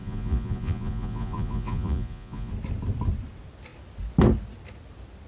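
A spatula stirring thick hot-process soap batter in a crock-pot insert: a low, uneven scraping and squelching for about three and a half seconds. About four seconds in comes a single sharp knock, the loudest sound.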